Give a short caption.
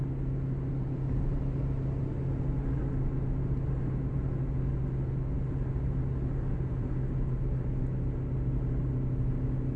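Steady road noise inside a car's cabin while cruising on a motorway: tyre noise on the road surface and engine drone, with a strong low hum that stays level throughout.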